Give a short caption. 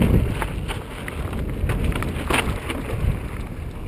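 Mountain bike descending a rocky dirt trail: tyres rolling over dirt and stones with steady wind rumble on the microphone, and scattered rattles and knocks from the bike over the rough ground.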